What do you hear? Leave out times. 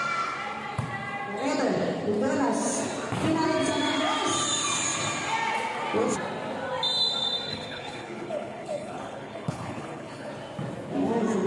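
Players and spectators shouting and calling out in a large, echoing gymnasium, with sharp slaps and thuds of a volleyball being struck at intervals during a rally.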